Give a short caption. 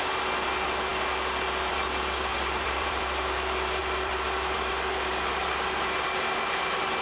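Diesel engines of a Roadtec SB-2500 material transfer vehicle and a CAT 1055D asphalt paver running steadily as they convey and lay hot-mix asphalt: a continuous heavy machine drone with a constant hum.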